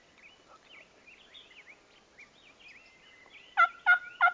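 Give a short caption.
Gould's wild turkey gobbling several times, each gobble a quick rattling burst of pulses.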